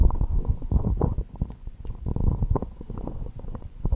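Irregular muffled low thumps and rumbling: movement and handling noise close to the microphone.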